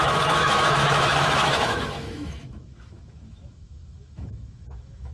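Starter cranking the inline six of a 1954 Chevy 3800 pickup with its spark plugs out: a steady fast spin with air hissing from the open plug holes, blowing out the mystery oil left in the cylinders. It stops about one and a half seconds in, leaving a few faint ticks.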